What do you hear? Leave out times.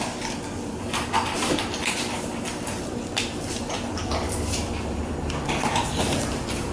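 Small plastic LEGO pieces clicking and rattling as they are handled and pressed together on a tabletop.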